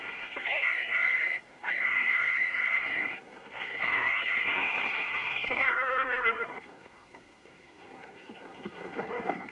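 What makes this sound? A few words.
dog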